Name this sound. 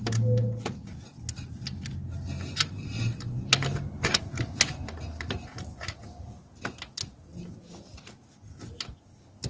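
hand tools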